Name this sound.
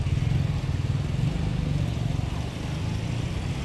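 vehicle engine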